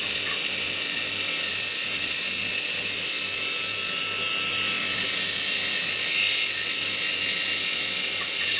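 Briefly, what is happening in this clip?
A 3/8 steel bolt head spun in a cordless drill and ground round against a Craftmaster 200 mm bench grinder wheel: a steady high whine with grinding hiss. It runs in three long stretches.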